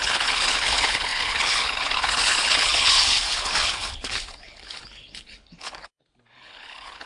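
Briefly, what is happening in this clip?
Toy remote-control car driving on rough concrete: its small battery-powered motor whines over the rasp of the wheels.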